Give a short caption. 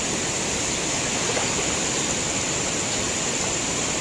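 Steady rush of river water running over rocky riffles, an even hiss with a thin high-pitched edge to it.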